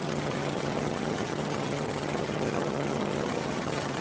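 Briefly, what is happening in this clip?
Single-engine Cessna's piston engine and propeller droning steadily, heard from inside the cabin with wind rushing past.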